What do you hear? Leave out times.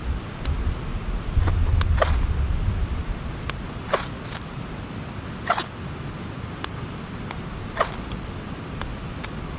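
Ferrocerium rod struck with a steel scraper over wood shavings to throw sparks: about eight short, sharp scrapes at irregular intervals.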